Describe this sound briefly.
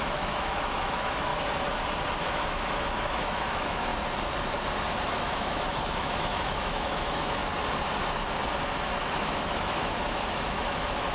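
Steady road noise of a Nissan Altima driving at speed through a highway tunnel, heard from inside the car. The tyres and engine make a constant roar with a faint steady hum in it.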